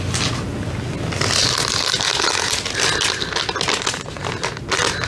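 A crumpled paper receipt being unfolded and handled, crinkling in a run of quick crackles that starts about one and a half seconds in.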